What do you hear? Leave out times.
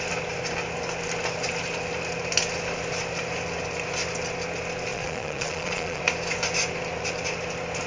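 Spoon stirring a chunky stew in a metal pot, with scattered small scrapes and clicks against the pot, over a steady mechanical hum.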